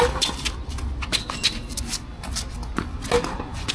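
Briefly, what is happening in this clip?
Tennis balls struck with racquets in a hard-court rally: sharp pops at uneven intervals, some with a brief ringing ping, mixed with lighter ball bounces.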